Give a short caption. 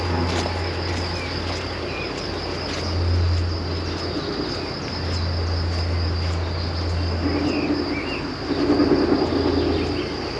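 Crickets chirping in a steady, high, pulsing trill.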